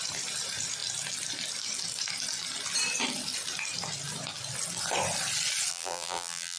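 Chopped onion sizzling in hot oil with whole spices, frying until it turns translucent. About four and a half seconds in, a spatula starts stirring it, scraping and clicking against the pan.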